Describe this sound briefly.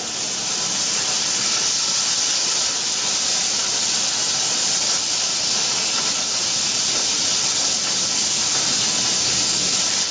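Vegetables sizzling and steaming in a hot sauté pan after a splash of water hits it: a loud, steady hiss.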